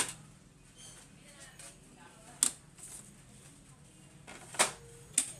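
Sharp plastic clicks and taps as hands handle an Epson L3210 inkjet printer's housing: two close together at the start, one near the middle and two more near the end, over a low steady hum.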